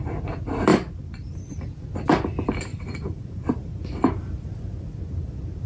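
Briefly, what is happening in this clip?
Aluminium VESA adapter plate and its screws clinking and scraping against the metal back of an Apple LED Cinema Display as the plate is fitted and screwed on: scattered metallic clinks in small clusters, a few ringing briefly.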